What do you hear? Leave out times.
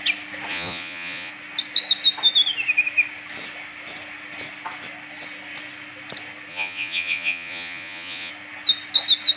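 Caged Van Hasselt's sunbird (kolibri ninja) singing vigorously: quick runs of sharp high chips and short rising whistles in bursts.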